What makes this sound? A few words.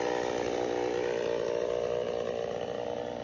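chainsaw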